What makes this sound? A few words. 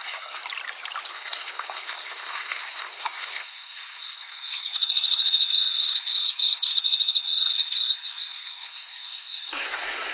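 stream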